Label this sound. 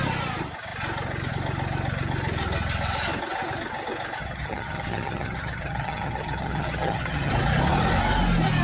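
tractor engine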